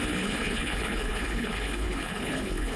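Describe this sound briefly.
Off-road motorcycle engine revving up and down repeatedly, its pitch rising and falling with throttle and gear changes, over a steady rushing noise with some clatter.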